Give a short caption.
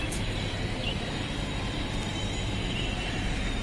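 Open-air ambience: a steady low rumble with a thin steady high tone and faint, scattered high chirping calls.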